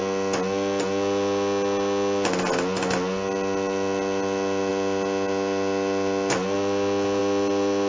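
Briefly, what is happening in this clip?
Small electric air compressor of a fischertechnik pneumatic system running with a steady hum.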